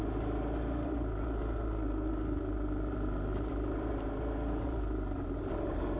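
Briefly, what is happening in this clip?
Royal Enfield motorcycle ridden at steady road speed, its engine running without a break, heard from on the bike with wind rush over the microphone.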